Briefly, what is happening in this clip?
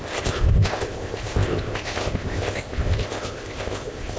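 Footsteps walking along a grassy dirt trail, with irregular light crunches and scuffs throughout.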